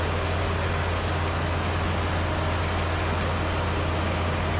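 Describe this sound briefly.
Ploeger self-propelled pea harvester running steadily, its diesel engine and machinery making an unchanging low drone.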